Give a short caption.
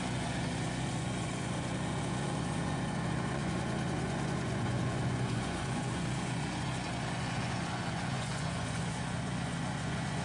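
The small petrol engine of a RAMMY front-mounted ATV mower runs steadily at working speed as it cuts grass, together with the ATV's engine.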